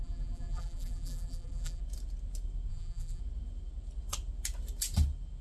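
Small wire cutters snipping and trimming the insulated wire ends of a power cord: scattered sharp clicks, with the loudest cluster about four and a half seconds in, over a steady low hum.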